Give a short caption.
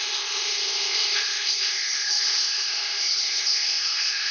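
Dremel rotary tool spinning at high speed with a steady whine.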